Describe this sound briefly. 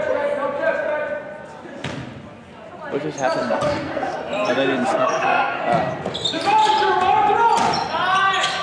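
A basketball being dribbled on a hardwood gym floor during play, with players and spectators shouting and talking throughout, all echoing in the gym.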